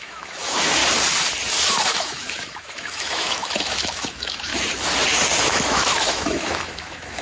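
Small waves lapping faintly against shore rocks, coming in a few soft swells of a second or so.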